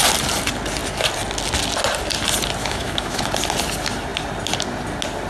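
Packaging crinkling as a brown mailer pouch is opened and a clear plastic bag of stickers is handled: a louder rustle in the first half-second, then scattered faint crackles.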